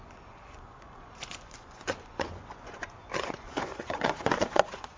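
Hands handling product packaging: crinkling of a plastic bag and rustling of a cardboard box insert, as irregular crackles and rustles starting about one and a half seconds in.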